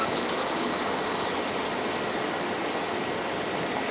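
Steady, even hiss of room noise picked up by a webcam microphone.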